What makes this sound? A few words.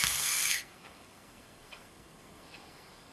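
toy motor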